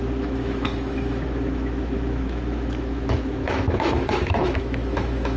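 Handling clatter of a plate and the camera: a quick run of clicks and knocks about three to four and a half seconds in and one more knock near the end, over a steady low hum.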